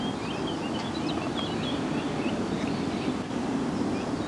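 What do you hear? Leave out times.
Small birds chirping in quick short calls over a steady outdoor background noise.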